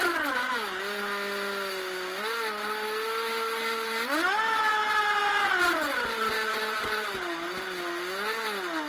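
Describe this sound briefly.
Feilun FT011 RC racing boat's brushless electric motor whining under throttle, its pitch rising and falling again and again as the throttle is opened and eased, over a hiss of water and wind.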